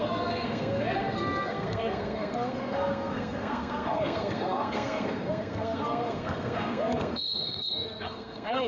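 Busy wrestling gym: overlapping voices from around the hall, with short squeaks of wrestling shoes on the mat. A referee's whistle sounds once, a steady high note lasting about a second, about seven and a half seconds in.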